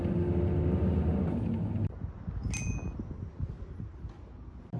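Steady low rumble of a car's road and engine noise heard from inside the moving car, which cuts off about two seconds in. Quieter street sound follows, with a single short, high metallic ding a little later.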